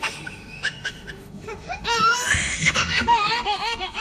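High-pitched laughter, quiet at first, then loud quick repeated bursts through the second half.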